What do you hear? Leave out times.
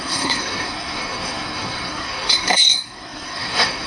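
Small sledgehammer striking a steel tool set into a dry Osage orange log, metal on metal, to split the log along a marked line.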